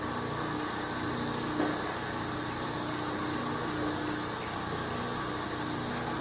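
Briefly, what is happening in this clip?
Steady mechanical hum with several whining tones held throughout.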